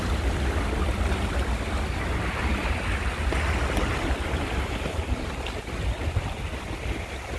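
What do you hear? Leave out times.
Sea waves washing against a rocky shore, swelling and easing irregularly, over a steady low rumble of wind on the microphone.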